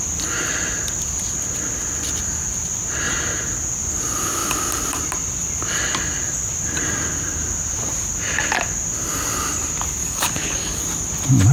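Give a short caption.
Steady high-pitched drone of crickets.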